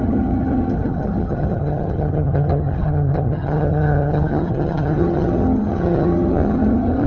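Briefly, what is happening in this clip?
Rally car engine heard from inside the cockpit, revving hard and repeatedly climbing in pitch and dropping back through gear changes.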